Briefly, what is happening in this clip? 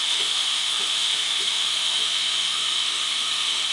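A sawmill band saw runs steadily with a high-pitched whine while it cuts banyan wood planks. A harsher hiss comes and goes again and again as the blade bites through the wood.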